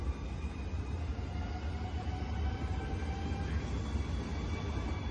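NS ICNG electric intercity train (Alstom Coradia Stream) passing: a steady low rumble of the running train with a high-pitched whine of several thin tones that drift slowly in pitch.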